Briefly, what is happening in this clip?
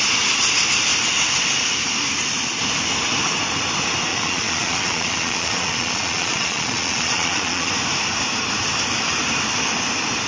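Freight train passing close by.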